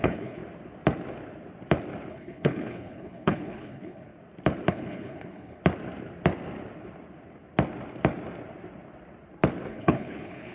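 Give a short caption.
Fireworks display.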